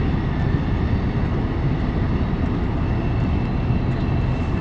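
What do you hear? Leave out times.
Freight train passing.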